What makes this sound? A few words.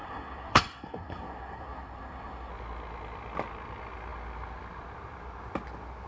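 splitting axe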